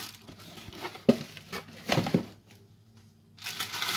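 Plastic bag lining crinkling as it is peeled off a slab of homemade soap, with one sharp knock about a second in.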